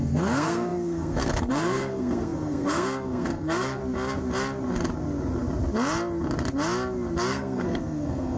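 Porsche Cayman engine revved in about seven quick throttle blips. On each blip the pitch climbs, sometimes holds briefly, then drops back. Sharp cracks come between the revs.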